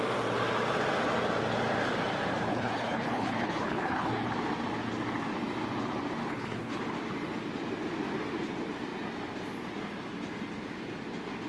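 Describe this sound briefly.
Diesel freight locomotive running with a steady low engine note as it approaches and passes.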